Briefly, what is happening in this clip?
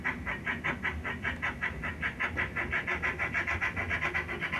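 Sound-equipped model Great Western steam tank locomotive running on DCC.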